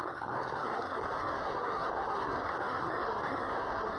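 Audience applauding steadily: a dense clatter of many hands clapping at once.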